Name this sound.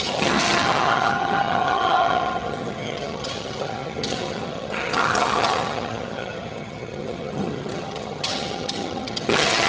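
kendo match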